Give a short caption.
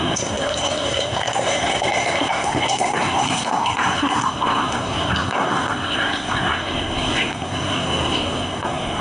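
Water poured from a swing-top glass bottle into a tall glass, the pouring tone rising in pitch as the glass fills.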